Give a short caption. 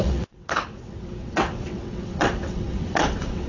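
Fidget toys handled up close: squishy balls squeezed, a chain of snap-together plastic links flexed and a plastic tangle twisted.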